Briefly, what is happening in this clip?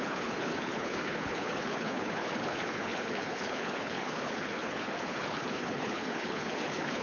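Heavy rain falling steadily, a dense hiss with scattered drop hits.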